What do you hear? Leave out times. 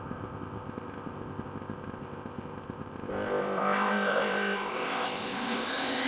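Snowmobile engine idling low.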